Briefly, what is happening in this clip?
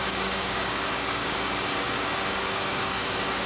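Industrial laser coil-joining welder running: a steady machine drone with several steady tones.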